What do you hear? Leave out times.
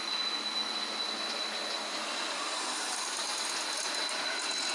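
Stadler Variobahn tram moving through a tram stop.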